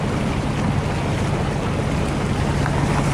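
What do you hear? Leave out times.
Westerly Centaur yacht's inboard engine running steadily as the boat motors along, over a wash of water and wind noise.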